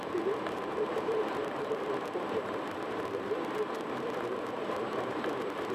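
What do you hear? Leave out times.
Steady road and tyre noise of a car cruising at freeway speed, heard from inside the car, with a faint, muffled talk-radio voice underneath.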